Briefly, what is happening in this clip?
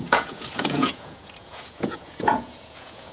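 Split firewood logs clattering and knocking against each other as they are handled and loaded into a plastic dump cart.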